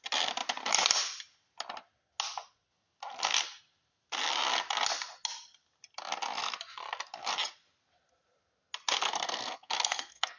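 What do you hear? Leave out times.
Toy Chevrolet Camaro model creaking and crackling under the pressure of a bare foot as it is crushed, in irregular bursts of crunching with short pauses between them.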